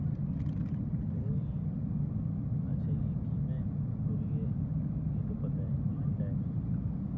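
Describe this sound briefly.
Airliner cabin noise in flight: a loud, steady low roar of engines and rushing air, with faint voices of other passengers underneath.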